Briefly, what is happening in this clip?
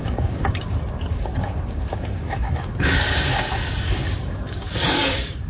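A man breathing hard.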